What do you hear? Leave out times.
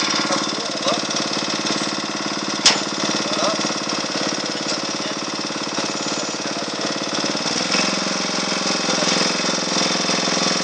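Riding lawn mower's small engine running steadily.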